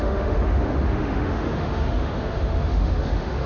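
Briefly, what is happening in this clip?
Twin GE Honda HF120 turbofans of a HondaJet HA-420 climbing away after take-off, a broad jet engine noise slowly fading as the aircraft recedes. Gusty wind rumbles unevenly on the microphone underneath.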